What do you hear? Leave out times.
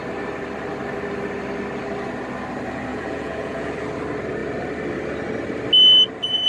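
Off-road dump truck's diesel engine running, heard from inside the cab, its note sliding up and down as the truck drives.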